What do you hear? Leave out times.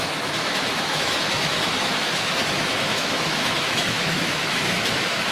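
H0 model trains running on the layout's track: a steady rolling hiss.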